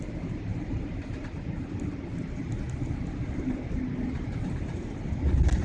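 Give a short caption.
Airliner cabin during landing.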